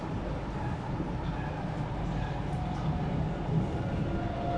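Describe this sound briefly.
Interior running noise of an SMRT C751B metro train on elevated track: a steady rumble of wheels on rail and motors.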